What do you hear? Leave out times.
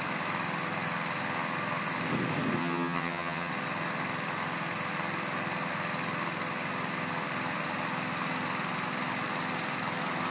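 Gasoline-engine inflator fan running steadily at high speed, blowing cold air into a hot air balloon envelope during cold inflation.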